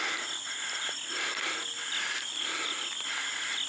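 Insects chirping in a steady chorus: a high, even buzz that pulses softly about twice a second.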